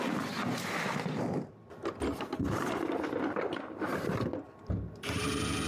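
Clattering handling noises as parts are dug out of a cardboard box, then a cordless drill running steadily from about five seconds in, pressed against the plywood wall.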